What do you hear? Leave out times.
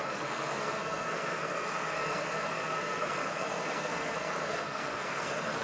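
Diesel engine of a motor grader running steadily at low revs.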